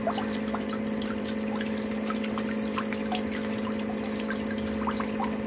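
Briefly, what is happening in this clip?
Water swirling and trickling in a whirlpool vortex, with many small scattered drips and splashes, over a steady low hum.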